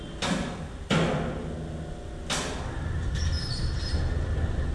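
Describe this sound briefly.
Heavy steel parts clanking in a metal fabrication shop.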